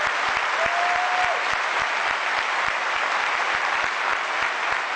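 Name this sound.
crowd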